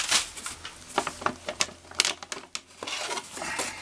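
Cardboard packaging handled inside a cardboard shipping box: boxed model trucks rubbing and tapping against each other and the box walls as one is lifted out, with packing paper crinkling. A string of short, irregular rustles and taps.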